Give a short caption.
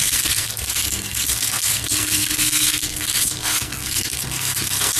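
Trading-card pack wrappers crinkling and tearing as packs of baseball cards are ripped open.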